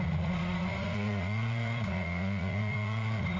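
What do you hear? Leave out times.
Citroën C4 WRC rally car's 2.0-litre turbocharged four-cylinder engine at racing speed, its note climbing and dropping over and over as it accelerates and shifts gear.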